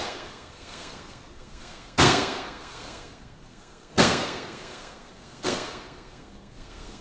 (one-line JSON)
{"title": "Chicago Line Cruises ticket office, Chicago, IL, USA - A Chicago Line Cruises ticket office", "date": "2017-06-09 07:52:00", "description": "7:52 AM Chicago Line Cruises employee enters empty ticket office and waiting room with large bags of ice, bangs then loosen cubes before pouring into the drinking water urns", "latitude": "41.89", "longitude": "-87.62", "altitude": "185", "timezone": "America/Chicago"}